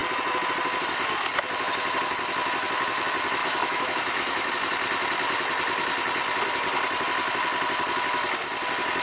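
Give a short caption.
Small gasoline engine of a 35-ton hydraulic log splitter running steadily while the splitter works through a log.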